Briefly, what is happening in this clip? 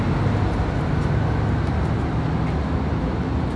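Low, steady rumble of a heavy-haul truck and the traffic around it moving away, slowly fading.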